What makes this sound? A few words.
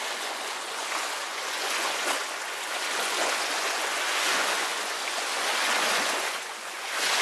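ocean waves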